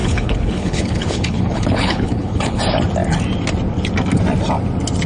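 Light clicks and scrapes of chopsticks picking food out of a styrofoam takeout box, over a steady low rumble inside a car.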